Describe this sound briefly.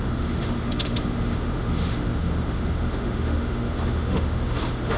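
Steady low hum of machinery, with a few sharp metal clicks and clinks from electrical wiring and hand tools being handled at an air-conditioner disconnect box.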